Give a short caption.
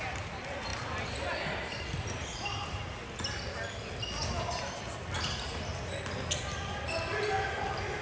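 Basketball being dribbled on a hardwood gym floor, with sneakers squeaking and a steady chatter of players' and spectators' voices echoing around a large gymnasium.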